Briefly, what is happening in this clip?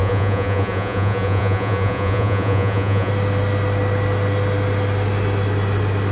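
Engine-room machinery of an old ship, its diesel engines, running with a steady, unchanging low drone and a constant hum.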